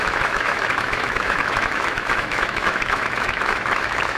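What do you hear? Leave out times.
Theatre audience applauding.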